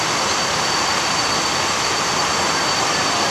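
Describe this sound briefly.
Steady rushing noise of an approaching freight train.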